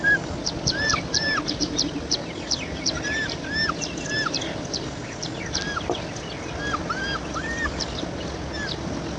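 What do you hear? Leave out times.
Birds chirping: many short, arched chirps repeated at irregular intervals.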